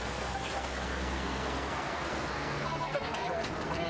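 Steady rushing street traffic noise with a low engine rumble in the first half, and people's voices talking in the background near the end.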